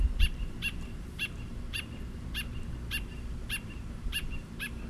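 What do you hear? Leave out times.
A baby bird's begging chirps.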